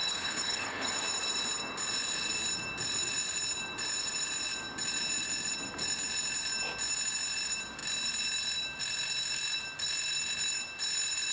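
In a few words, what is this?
crossing bell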